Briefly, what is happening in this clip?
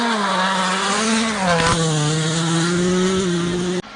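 A World Rally Car's 1.6-litre turbocharged four-cylinder engine revving hard through a corner.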